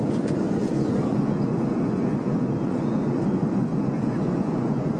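Steady in-flight cabin noise inside an Airbus A330-300 airliner: the even, low roar of the engines and of air rushing past the fuselage.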